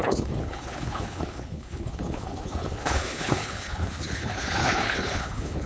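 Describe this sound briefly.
Wind rushing over a phone microphone while skiing downhill, with the hiss of skis scraping across groomed snow rising and falling through several turns.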